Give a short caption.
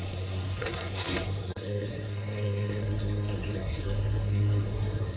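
Steady low machine hum.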